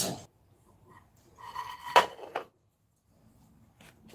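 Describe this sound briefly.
A pet rabbit grunting in agitation while being stroked, in short bursts between rustling handling noises.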